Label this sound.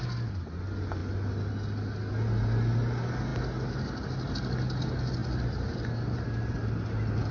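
vehicle engine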